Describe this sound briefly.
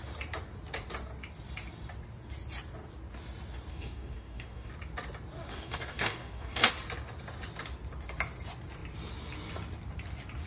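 Small metallic clicks and clinks of a brass mortise lock and its keys being handled: keys jangling against the lockset and the lock mechanism clicking.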